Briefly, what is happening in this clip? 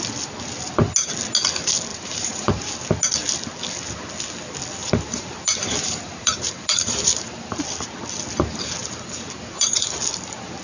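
Metal spoon stirring and scraping a thick, damp oat batter in a ceramic bowl, with frequent irregular clinks as the spoon strikes the bowl.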